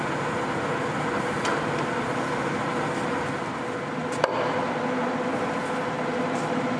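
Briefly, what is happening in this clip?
American Pacemaker engine lathe running under power, its 10-horsepower drive and headstock gearing giving a steady mechanical hum with a constant tone.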